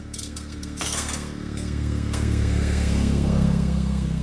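A low engine hum that grows louder over a couple of seconds and then fades away, with a short click about a second in.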